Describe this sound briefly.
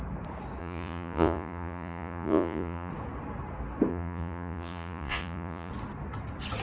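Unboxing handling of a smartphone's cardboard box and its contents on a wooden tabletop: scattered taps, clicks and rustles as the box, inner tray, accessories and plastic film are lifted out and set down, over a faint steady low hum.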